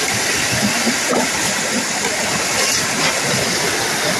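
Steady rush of water flowing through a culvert partly clogged by a beaver dam, with a few faint clicks and rustles of rebar poking among the dam's sticks.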